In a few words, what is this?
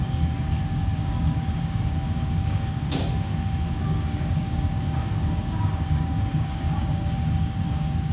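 kitchen noise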